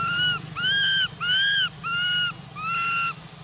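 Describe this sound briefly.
Infant macaque crying.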